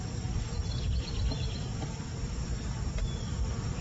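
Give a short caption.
Outdoor summer ambience.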